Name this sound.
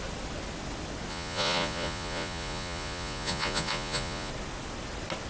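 keyboard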